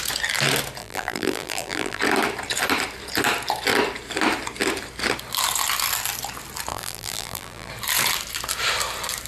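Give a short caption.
Hard, glassy tanghulu sugar shell cracking and crunching as candied mandarin oranges and a candy-coated fried chicken drumstick are bitten and chewed.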